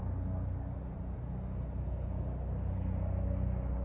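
Steady low hum of a running engine, an even drone with no change in pitch.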